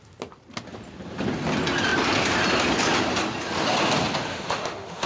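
Sectional garage door pushed open by hand, a few clicks followed by a long rattling run as it rolls up along its tracks, loudest between about one and a half and four and a half seconds in.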